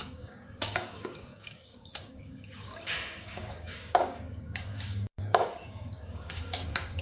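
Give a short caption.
A steel spoon beating thick semolina-and-curd batter in a bowl.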